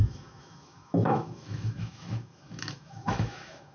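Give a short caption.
Wooden rolling pin rolling out dough on a floured work surface.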